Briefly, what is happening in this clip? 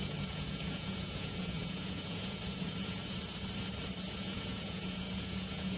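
Hextronik HXT900 micro servo running continuously, a steady whir of its small motor and plastic gear train with a fixed hum and a hiss above it.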